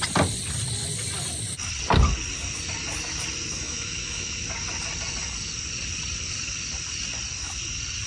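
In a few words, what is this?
car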